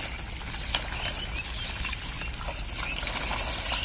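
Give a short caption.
Hands pushing and groping through water hyacinth in shallow water: rustling leaves, small splashes and scattered soft clicks.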